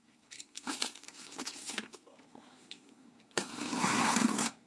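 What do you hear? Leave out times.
Packing tape being ripped off a cardboard box.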